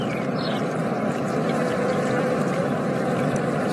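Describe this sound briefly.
A steady, faint rushing noise like running water.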